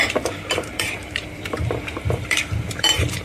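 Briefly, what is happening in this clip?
Metal spoons clinking and scraping against ceramic plates and bowls as people eat, in scattered, irregular clinks.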